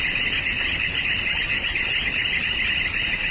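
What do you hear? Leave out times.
Insects calling in a steady high-pitched chorus.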